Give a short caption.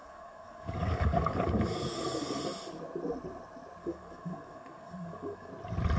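Underwater camera audio: a steady hum in several tones.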